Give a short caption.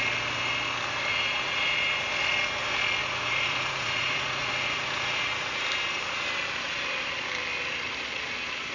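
Jet JWL-1236 wood lathe running with its Reeves variable-speed drive exposed: a steady electric-motor hum with a whine from the belt and pulleys.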